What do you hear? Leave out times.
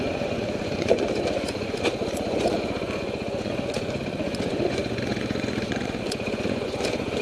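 KTM enduro dirt bike engine running as the bike rides down a rocky dirt trail, heard from the rider's helmet, its note steady with a few brief swells in revs.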